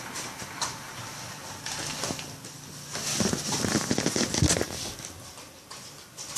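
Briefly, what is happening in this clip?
Bichon Frise puppies' feet pattering and claws clicking on the hard floor of their pen: scattered light clicks.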